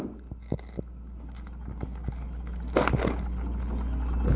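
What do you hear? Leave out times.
Firecrackers and fireworks going off.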